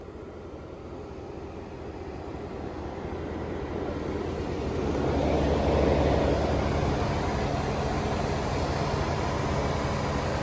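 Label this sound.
car engine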